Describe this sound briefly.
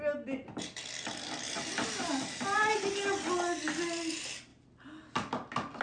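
A loud cry and laughter.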